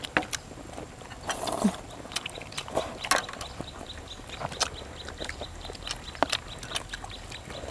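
People eating chicken curry with bread, close to clip-on microphones: chewing and mouth sounds, with scattered sharp clicks of spoons and chopsticks against ceramic bowls.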